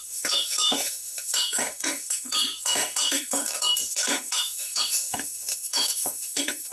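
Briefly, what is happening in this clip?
Steel spatula scraping and clinking against a metal pan in rapid, continuous strokes as vegetables are stirred and sautéed.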